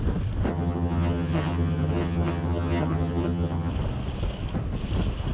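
Wind buffeting the microphone of a camera on a moving bicycle: a loud, continuous low rumble with gusty flutter.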